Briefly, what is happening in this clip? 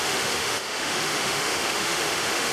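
Fast-flowing muddy floodwater rushing across a street and through yards, a loud steady rush of storm runoff after thunderstorms.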